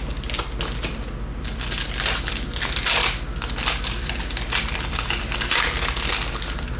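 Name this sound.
foil wrapper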